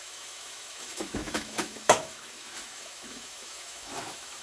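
A person eating: a few soft mouth and utensil noises, then one sharp click about two seconds in, over a faint steady hiss.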